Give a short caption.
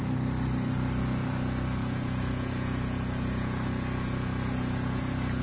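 Small boat's outboard motor running at a steady speed while the boat moves through the water.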